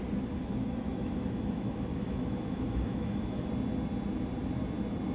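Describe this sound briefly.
Inside a new Seoul Subway Line 4 electric train car: steady running rumble of the train after the doors have closed.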